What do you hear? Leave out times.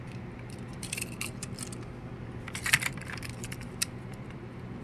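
Small die-cast toy cars clinking and clicking against each other as they are handled.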